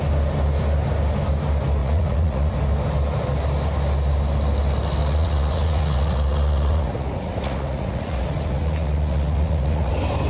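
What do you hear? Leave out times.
Boat diesel engine running with a steady low drone, over the rush of water and wind.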